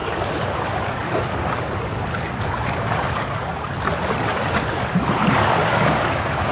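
Steady rushing water noise with no distinct events, growing slightly louder near the end.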